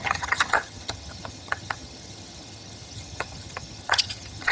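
Small plastic toy figurines clicking and tapping against each other as they are picked up and handled: a quick cluster of clicks near the start, a few scattered single ticks, then a few sharper clicks near the end.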